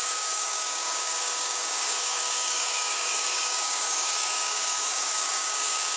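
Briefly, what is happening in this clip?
Corded electric drill running at a constant speed with a steady whine, driving a drill-bit grinding-stone attachment while a kitchen cleaver's edge is ground on it.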